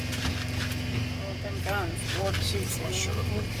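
Semi truck's diesel engine idling: a steady low drone heard inside the cab, with quiet talk from about two seconds in.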